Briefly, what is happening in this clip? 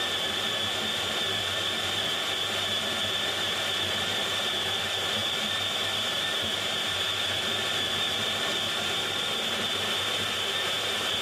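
Fein KBM 50 Auto magnetic core drill boring a 50 mm hole in steel with an annular cutter under its automatic feed: a steady, high-pitched motor whine mixed with cutting noise.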